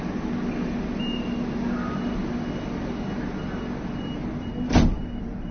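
Metro train door-closing warning: a rapid series of short high beeps starts about a second in, and the sliding doors shut with one loud thump near the end, over the carriage's steady hum.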